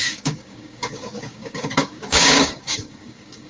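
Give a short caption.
Plastic clicks and knocks from a Kyocera M5526 colour laser MFP being worked on by hand: toner cartridges pulled out of their slots and the front door shut.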